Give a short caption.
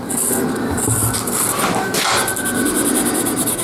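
Graphite pencil rubbed back and forth along the edges of a laser-cut wooden part to coat them with graphite.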